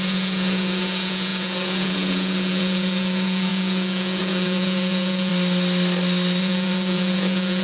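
3018 desktop CNC router's spindle running with an end mill cutting aluminum: a steady whine with a broad hiss over it.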